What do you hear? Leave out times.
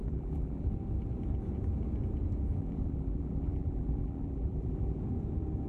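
Airbus A350-900's Rolls-Royce Trent XWB turbofans at takeoff thrust during the takeoff roll, heard inside the cabin beside the engine.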